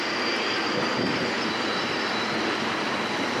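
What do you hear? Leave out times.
Freight train of coal hopper cars rolling past.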